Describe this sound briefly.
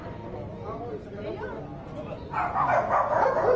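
A dog barking again and again in long runs with short pauses, with people talking under it.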